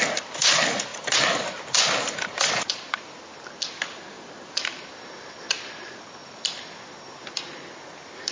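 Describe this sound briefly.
Roller ski poles double-poling on asphalt.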